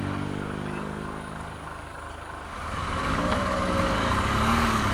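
BMW R 1200 GS flat-twin boxer engine idling, then dying away about two seconds in as it is switched off. After a brief lull, another vehicle's engine comes up, its pitch rising and falling.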